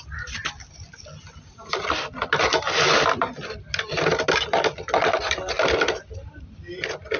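Wooden toy dump truck being handled as its bed is tipped up, with wood knocking and scraping and the toy animals inside rattling. The sounds come in clustered bursts of knocks and scrapes, quieter for the first second or two.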